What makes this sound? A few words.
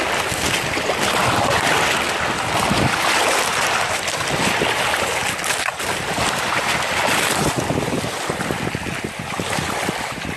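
waves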